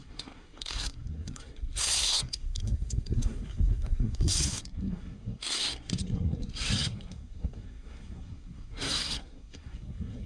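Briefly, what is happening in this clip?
Via ferrata lanyard carabiners sliding and scraping along the steel safety cable.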